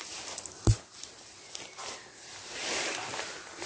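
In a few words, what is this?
thunder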